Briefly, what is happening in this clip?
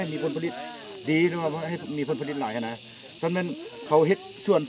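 A man talking continuously, in the rising and falling rhythm of explanation.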